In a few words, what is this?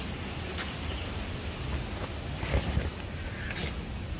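night ambience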